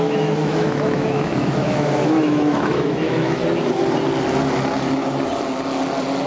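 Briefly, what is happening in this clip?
A pack of Heritage F2 stock cars racing round an oval, several engines revving up and down as they lap past.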